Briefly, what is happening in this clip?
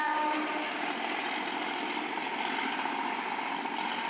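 Alco RSD-39 diesel locomotive hauling a train away.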